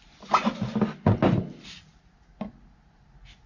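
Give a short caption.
Hammer knocking on the cast-iron quick-change gear box of a South Bend lathe: a few separate metal knocks.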